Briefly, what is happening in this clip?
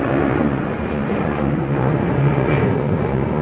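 Eurowings Airbus A320-216's twin CFM56 turbofan engines at takeoff thrust as the jet lifts off and climbs away.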